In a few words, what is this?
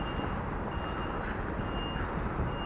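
reversing alarm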